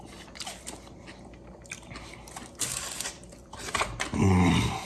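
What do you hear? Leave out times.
A man chewing a mouthful of burrito, with faint wet mouth noises and small clicks.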